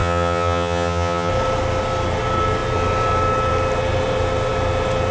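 Steady hum of a stationary Mizuma Railway electric train's air-conditioning and auxiliary equipment, with a low drone and a thin, constant high whine.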